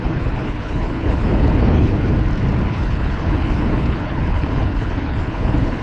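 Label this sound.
wind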